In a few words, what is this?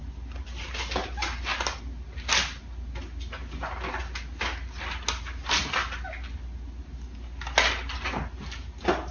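paper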